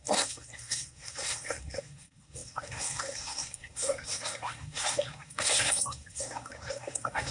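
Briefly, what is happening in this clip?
A knife cutting into a skinned animal carcass on a plastic basket, with scattered sharp clicks and scrapes from the blade and hands.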